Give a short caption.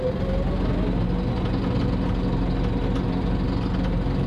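Loader tractor's engine running steadily under way, heard from inside its cab.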